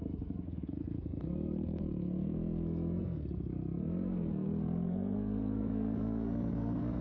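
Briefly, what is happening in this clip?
2001 Yamaha WR250F's single-cylinder four-stroke engine running and revving up and down, its pitch rising and falling repeatedly.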